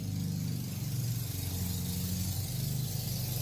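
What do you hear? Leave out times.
An engine idling steadily: an even low hum with a constant hiss over it.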